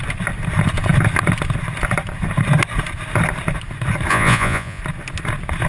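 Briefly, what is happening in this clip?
Mountain bike ridden fast over a bumpy dirt trail, heard from a rider-mounted camera: a steady rush of wind and tyre noise, broken by many quick rattles and knocks as the bike jolts over the ground.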